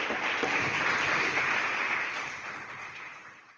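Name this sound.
applause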